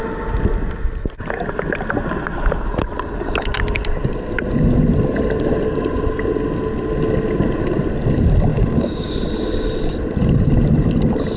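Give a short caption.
Underwater water noise heard through an action camera's waterproof housing: a muffled, gurgling rush of water around a snorkeler kicking with fins.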